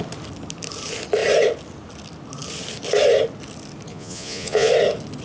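A knife slicing through a stack of Malabar spinach leaves onto a wooden board: three short cuts about a second and a half apart.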